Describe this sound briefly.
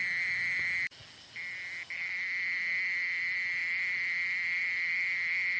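Oriental mole cricket singing at 27 °C: a continuous, steady, high-pitched buzzing trill.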